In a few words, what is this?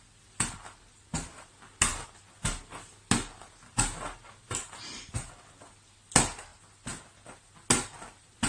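bouncing ball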